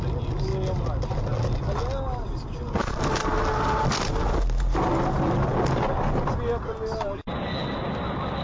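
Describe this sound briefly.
Loud, distorted noise of a vehicle in motion, with voices in the first part.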